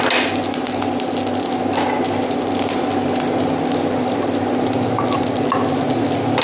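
Fried rice sizzling in a nonstick frying pan as a wooden spatula stirs and scrapes through it and beaten egg is poured over it, with a steady hum underneath. A few light taps come in the second half.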